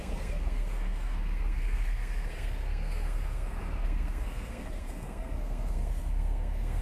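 Traffic driving along a rain-soaked street: car and truck tyres hissing and splashing through standing water over a steady low engine rumble.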